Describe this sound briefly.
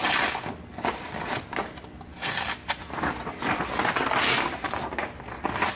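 Folding knife's blade slicing through a sheet of paper held in the hand, in several short strokes with the paper rustling and tearing between them: a paper-slicing check of the edge after cutting cardboard.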